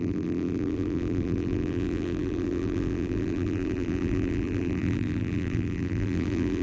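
Sport motorcycle's engine running at a steady cruising speed, with wind rush over it. The engine note shifts slightly a little after four and a half seconds in.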